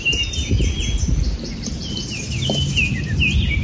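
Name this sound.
bird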